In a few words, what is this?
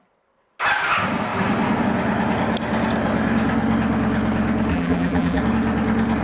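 motorcycle engine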